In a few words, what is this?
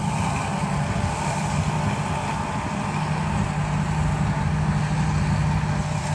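tractor engine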